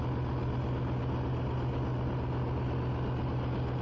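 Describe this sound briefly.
Diesel engine of a boom crane truck running at a steady, constant speed, powering the crane as it hoists a cut section of tree trunk; a loud, unchanging low hum.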